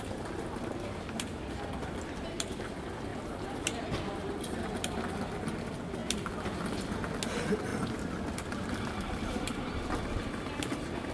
Street atm
Pedestrian street in Birmingham, UK. You can hear the seagulls. Recorded with Zoom H5.
city, field-recording, street